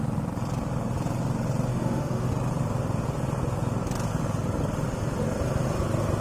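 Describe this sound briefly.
Small garden tractor engines running as the tractors crawl through mud.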